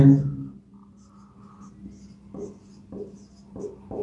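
Marker pen writing on a whiteboard: a few short, faint strokes in the second half, one after another.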